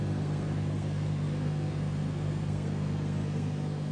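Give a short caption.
Steady hiss with a low electrical hum and no other sound: the noise floor of an old film's transfer to video.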